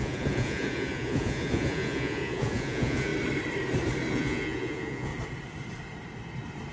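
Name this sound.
passenger train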